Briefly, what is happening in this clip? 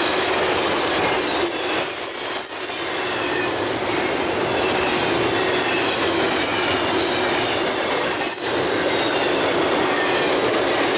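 Double-stack intermodal well cars rolling past at close range: continuous steel-wheel-on-rail noise with a high-pitched wheel squeal, dipping briefly a few times.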